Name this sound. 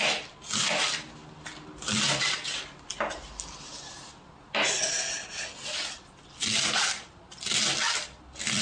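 knife chopping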